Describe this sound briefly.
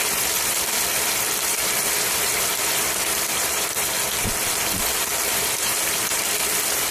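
Chicken slices sizzling in a stainless steel frying pan: a steady hiss.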